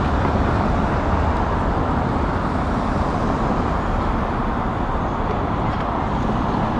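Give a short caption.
City street traffic: steady road noise of passing cars.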